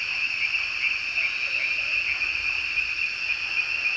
蓮華池藥用植物標本園, 魚池鄉五城村 - Frog sounds
Frog sounds, Ecological pool
Zoom H2n MS+XY